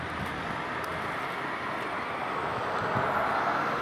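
Airbus A350-1000's Rolls-Royce Trent XWB turbofans at taxi power: a steady jet rush with a faint high whine, getting louder toward the end as the aircraft rolls closer.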